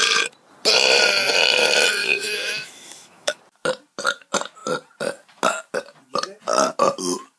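A boy belching loudly twice, two long drawn-out burps, the second lasting about two seconds. From about three and a half seconds in, a man makes a quick string of short, clipped vocal sounds.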